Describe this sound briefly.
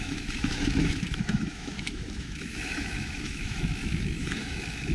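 Mountain bike riding down a dirt trail: a steady low rumble of tyres on the ground with scattered clicks and rattles from the bike.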